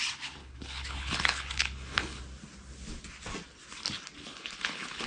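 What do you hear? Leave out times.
Fabric blood-pressure cuff of an Omron upper-arm monitor being handled and folded.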